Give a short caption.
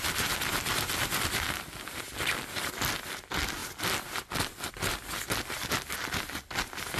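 Shiny quilted puffer jacket crumpled and rubbed by hand, its glossy fabric giving a dense, continuous run of crinkling and crackling.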